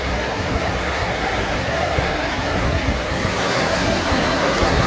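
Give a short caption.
Rushing of fast river rapids, a steady spread of water noise, with low gusts of wind buffeting the microphone.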